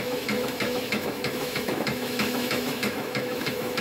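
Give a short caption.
Conical dough-rounding machine running, faint.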